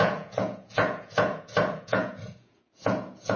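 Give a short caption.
Chinese cleaver slicing celtuce stems on a wooden chopping board.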